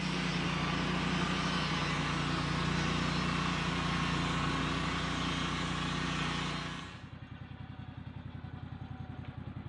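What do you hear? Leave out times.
Lucas Mill portable swing-blade sawmill.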